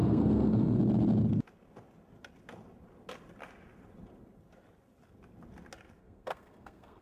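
Skateboard wheels rolling loud and close on asphalt for about two seconds, then cut off abruptly. Quieter after that, with a few sharp clacks of a skateboard on pavement and a ledge, the loudest about a second before the end.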